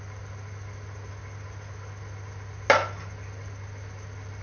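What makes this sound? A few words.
cooking pot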